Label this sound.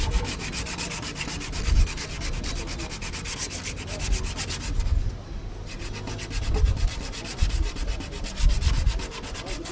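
sandpaper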